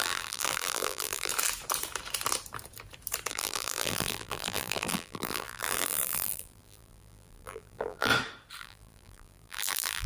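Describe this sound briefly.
Plastic toy makeup cases being handled: several sharp plastic clicks and taps, with stretches of crinkling and rustling.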